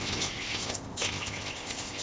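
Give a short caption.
Aerosol spray hissing through a red straw nozzle into a small-engine carburetor to clean it out. The spray comes in long bursts.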